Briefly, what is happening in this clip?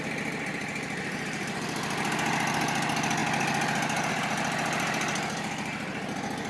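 Kohler Command PRO engine on a Wood-Mizer LT15 band sawmill running steadily.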